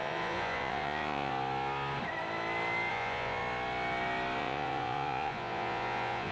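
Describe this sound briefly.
Apollo IE's naturally aspirated 6.3-litre V12 at full throttle.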